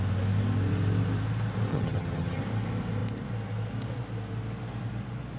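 Kubota DC-105X combine harvester's diesel engine running steadily as the machine crawls along on its tracks, a low hum that eases off slightly after the first couple of seconds.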